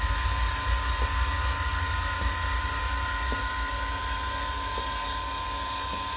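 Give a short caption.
Steady droning hum: a constant thin high whine over a low rumble.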